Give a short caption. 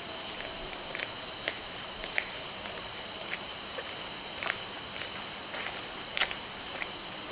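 Dense chorus of tropical forest insects: a steady, high-pitched shrill at several pitches at once.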